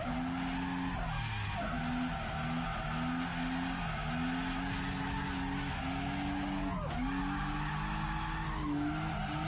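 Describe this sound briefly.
BMW E36 328i's M52B28 straight-six, heard from inside the cabin, revving up and dropping back over and over while the car is drifted, with tyres skidding and squealing.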